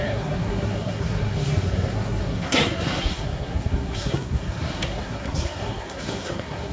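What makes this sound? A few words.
street ambience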